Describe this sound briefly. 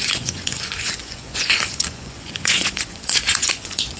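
Green glitter slime being peeled out of a plastic tray and squeezed in the hands: irregular sharp, sticky clicks and crackles.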